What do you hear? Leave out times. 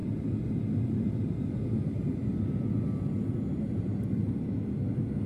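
Steady airliner cabin noise in flight: a continuous low rumble of engines and airflow.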